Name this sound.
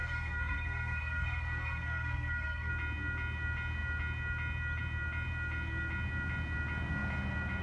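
level crossing bell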